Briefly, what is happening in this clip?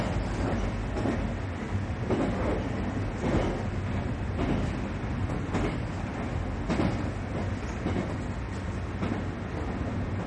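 Inside a JR Kyushu local train running along the line: steady running noise of wheels on rail, with repeated clacks as the wheels cross rail joints.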